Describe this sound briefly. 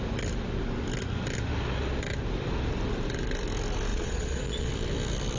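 Motorcycle engine running under the rider, its pitch rising and falling several times as it accelerates and eases off in slow traffic, over a steady low wind rumble on the microphone.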